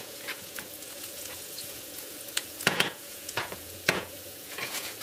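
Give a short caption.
Diced onions sizzling faintly in olive oil in a frying pan, with a wooden spoon scraping and knocking against the pan.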